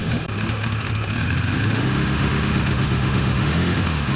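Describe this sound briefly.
Valach 280 B4 four-cylinder engine of a giant-scale RC Piper Clipped Wing running on the ground with its propeller turning, warming up. Its speed rises and falls a few times as the throttle is worked.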